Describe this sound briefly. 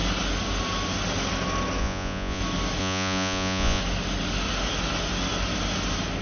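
Walk-in cooler's refrigeration unit running steadily: a constant rush of fan air over a low hum, as the box cools down again.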